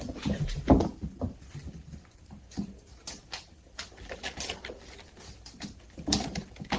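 Kittens scuffling and playing on a hardwood floor: irregular light thumps, scrapes and paw patter, loudest about half a second in and again near the end.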